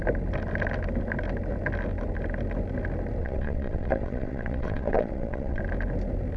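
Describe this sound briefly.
Sounds of a small open boat on the sea: a steady low rumble with water lapping against the hull and a few short knocks.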